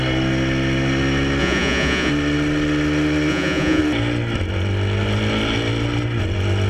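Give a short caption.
Motorcycle engine idling.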